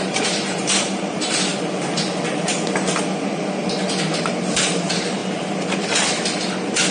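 Handling noise of a stiff 4 mm PVK conveyor belt sample being bent in the hand and set down on a table: irregular scrapes, rustles and light knocks over a steady low hum.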